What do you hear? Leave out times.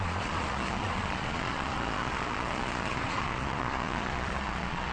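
Road traffic on a multi-lane city street: a steady rush of cars and a city bus, swelling now and then as vehicles pass.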